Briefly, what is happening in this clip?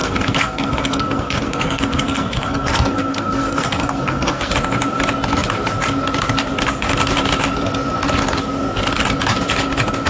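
Typing on a computer keyboard: a continuous run of quick, irregular key clicks, fairly faint.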